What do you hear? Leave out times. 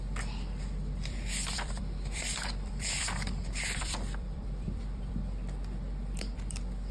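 Paper handling on a paperback book.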